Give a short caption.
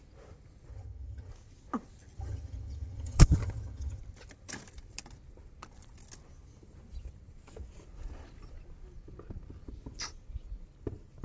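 Light scattered taps and scratches of a rose-ringed parakeet's claws and beak on a hard perch.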